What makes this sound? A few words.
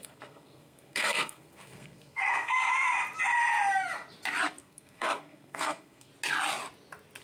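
spoon stirring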